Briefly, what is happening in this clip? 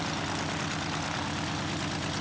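Auster light aircraft's piston engine and propeller running steadily at low power while taxiing on grass.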